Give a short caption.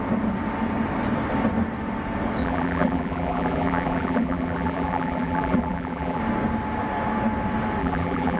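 Running noise inside a JR 201 series electric train, in motor car MoHa 200-200, which has no chopper sound: a steady rumble of wheels on rail with scattered clicks. Over it a thin whine slowly drops in pitch as the train loses speed.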